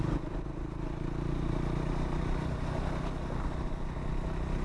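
KTM Duke 390's single-cylinder engine running at a steady cruise, with wind buffeting the microphone.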